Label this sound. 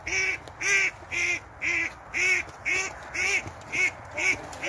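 bird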